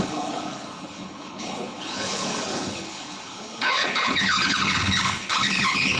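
Cordless drill/driver driving screws into a wooden frame: two loud bursts of rapid rattling, the first about four seconds in and the second after a short pause.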